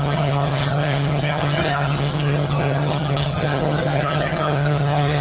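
Field hockey players' voices calling across the pitch over a steady low hum, with one sharp click about three seconds in.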